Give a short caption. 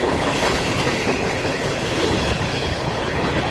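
Freight cars of a slow-moving train rolling past, steel wheels clicking over the rail joints.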